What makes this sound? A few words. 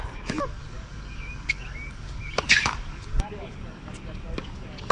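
tennis ball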